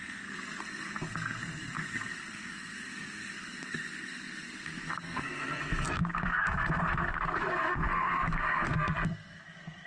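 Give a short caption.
Muffled underwater sound through a submerged camera: a steady low hum under a wash of water noise, with scattered knocks and clicks.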